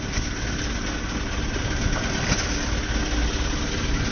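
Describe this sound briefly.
Boat engine running steadily under a hiss of water and wind.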